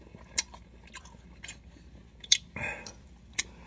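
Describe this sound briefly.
A person slurping instant cup noodles and chewing them with wet mouth smacks and clicks. Four long slurps stand out.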